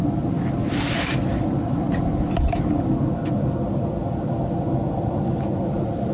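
Steady low hum of a fan heater running in a small room, with a short rustle about a second in and a soft thump about two and a half seconds in.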